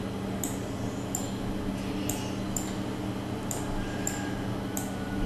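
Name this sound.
computer mouse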